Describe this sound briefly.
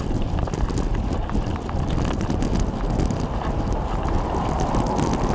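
Wind buffeting the microphone of a bike-mounted camera on a road bike under way, with rumble from the road and frequent small rattles.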